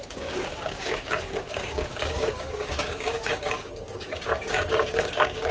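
Wooden spatula stirring a thin honey-soy sauce in a nonstick grill pan, scraping over the ridged bottom and stirring the liquid in irregular strokes.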